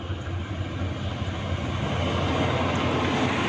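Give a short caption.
Diesel-hauled freight train passing close by.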